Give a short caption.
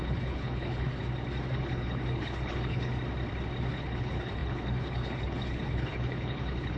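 Heavy diesel engines running steadily: a constant low drone with a faint steady high whine above it.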